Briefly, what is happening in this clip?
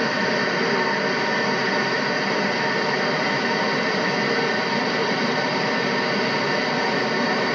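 Steady, loud rushing noise with faint constant tones under it, unchanging throughout, with no speech.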